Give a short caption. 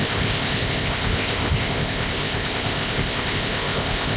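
Floodwater released through the Sriram Sagar dam's spillway gates, rushing and crashing over boulders below the dam in a loud, steady, deep roar. The roar eases briefly a few times.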